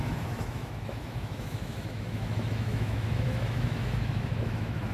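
Street traffic noise with a steady low engine rumble.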